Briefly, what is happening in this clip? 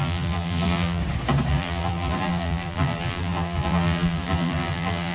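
Deep, loud rumbling of the Mirage volcano eruption show, swelling in low pulses, with sudden whooshing bursts as gas flame jets fire.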